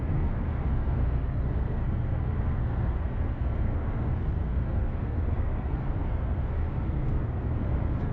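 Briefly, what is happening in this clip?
A heavy truck's engine running, heard from inside the cab: a steady low drone.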